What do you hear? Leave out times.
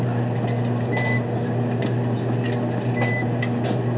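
Laundromat washing machine beeping as its panel is worked by hand.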